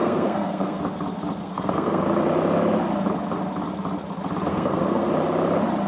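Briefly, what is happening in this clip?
Triumph parallel-twin engine of a Triton running in gear on a workshop stand, clutch out and rear wheel turning off the ground, while its gearbox is checked. The engine note rises and falls several times.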